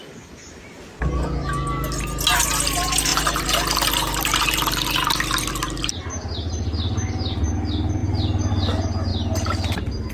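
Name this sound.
liquid pouring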